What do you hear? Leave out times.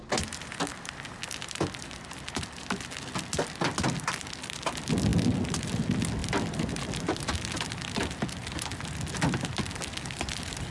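Hailstones striking a Subaru Crosstrek's roof and windshield in sharp, irregular bangs over a steady hiss of heavy rain, heard from inside the car.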